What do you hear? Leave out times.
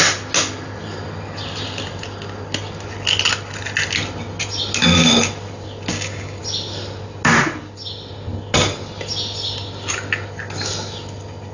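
A wire whisk beating egg yolks and sugar in a glass bowl.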